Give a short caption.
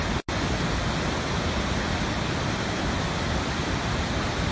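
A steady, even rushing noise that sounds like running water.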